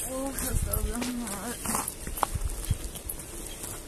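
A person's voice saying a few short phrases, mostly in the first half.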